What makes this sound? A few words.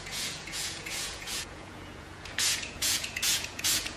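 spray bottle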